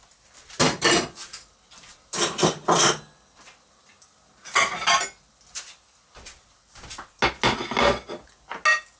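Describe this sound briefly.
Kitchen clatter as cooked beef is served from a frying pan onto a plate: a string of separate knocks, clinks and scrapes of the pan, plates and utensils, with quiet gaps between.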